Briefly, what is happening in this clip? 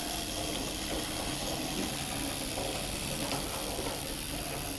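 OO gauge J72 model locomotive running slowly on the track: a faint steady motor hum and wheel noise.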